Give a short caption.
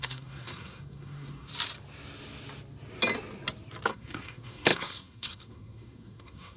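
Metal pie iron (campfire sandwich maker) being unlatched, opened and handled over a plate: a string of sharp metallic clicks and clacks from its hinged halves and long rods.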